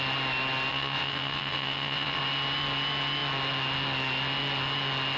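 Quadcopter's electric motors and propellers running steadily in flight: a loud whirring hum with a high whine that wavers slightly in pitch.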